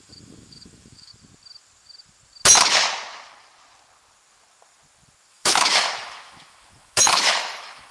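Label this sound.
gunshot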